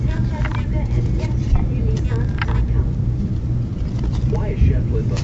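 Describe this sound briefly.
Shrink-wrapped cardboard card boxes being handled and stacked on a table: light rustling with a few soft knocks as boxes are set down, over a low steady hum and faint voices in the background.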